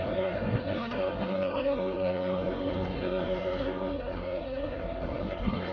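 Train horn held in one long continuous blast, its pitch sagging slightly about three and a half seconds in, over a low rumble.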